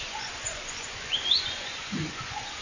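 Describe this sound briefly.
Small birds chirping faintly in the background, many short high chirps and quick rising and falling notes.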